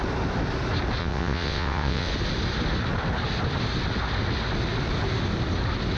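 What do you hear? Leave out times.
Heavy wind rushing over the microphone of a moving vehicle, with its engine faintly heard underneath, the engine's pitch drifting up and down with speed.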